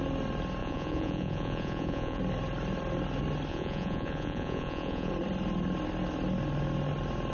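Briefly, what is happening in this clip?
Small outboard motor on a dinghy running steadily.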